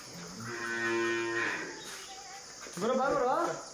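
A humped zebu bull lowing: one long, steady, low moo lasting over a second. About three seconds in, a louder, wavering voice-like call follows.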